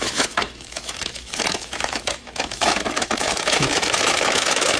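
Paper crinkling as a telegram envelope is opened and the telegram unfolded: a run of crisp crackles that thickens into a dense, continuous rustle about three seconds in.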